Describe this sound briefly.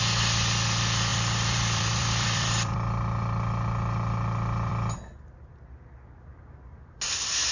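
Airbrush hissing as it sprays black and white paint through a paper stencil onto the gills of a 3D-printed lure.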